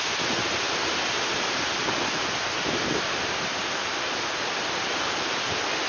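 Steady rain falling, an even hiss, with gusts of wind buffeting the microphone.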